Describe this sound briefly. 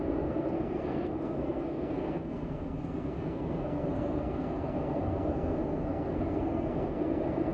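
ATR 72-600's twin Pratt & Whitney PW127 turboprop engines and propellers running as the airliner rolls out along the runway after landing.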